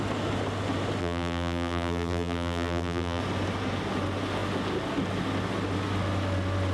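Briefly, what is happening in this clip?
Volvo L70F wheel loader with a front-mounted Øveraasen UTV 200H snowblower working hard, blowing snow from a bank up the chute into a truck. A steady, heavy machine drone under a continuous rush, with a faint whine that comes and goes.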